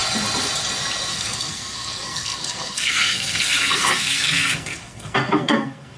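Kitchen tap running into a sink during washing-up. The flow gets louder about three seconds in, and a few short clatters of dishes come near the end before the sound drops away.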